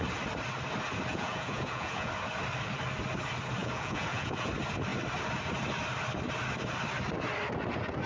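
Express train running at speed, heard from on board: wheels clattering irregularly over the rails over a steady low rumble, slightly louder near the end.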